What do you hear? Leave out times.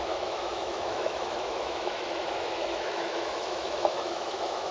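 Steady sound of running water feeding the garden's koi pond, with scattered small splashes.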